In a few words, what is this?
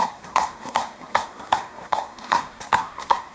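horse hooves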